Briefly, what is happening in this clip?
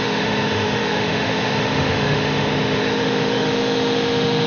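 A small engine running steadily at an even speed: a constant hum with a hiss over it.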